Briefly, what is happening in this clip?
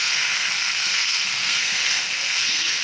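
Banana flower and dal sizzling in a frying pan as a wooden spatula stirs it.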